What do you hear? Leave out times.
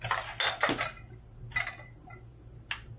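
Spoons tapping and clinking against a stainless steel bowl and small ceramic dishes while seasonings are added to raw shrimp: a string of short, sharp clinks.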